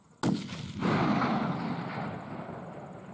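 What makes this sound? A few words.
rifle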